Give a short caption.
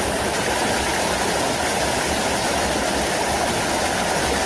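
Steady rush of a shallow river running over rocks and a small waterfall.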